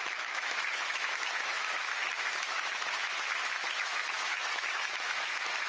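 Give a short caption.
Theatre audience applauding a curtain call: dense, steady clapping that holds at one level without a break.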